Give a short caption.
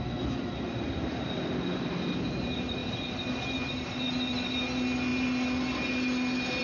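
Metra diesel-hauled commuter train arriving at a station.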